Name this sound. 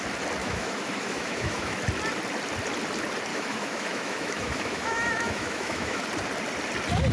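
stream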